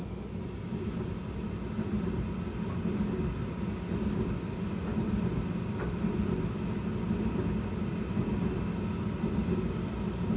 Sound effects > Objects / House appliances
Tumble dryer running
A running tumble dryer- recorded using an ipad air
Kitchen, Machine